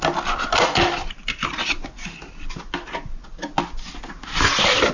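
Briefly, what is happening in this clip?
Gold card whisky gift box being handled and opened by hand.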